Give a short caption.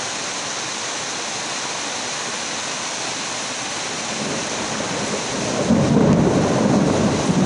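Heavy rain pouring down steadily onto a flooded road.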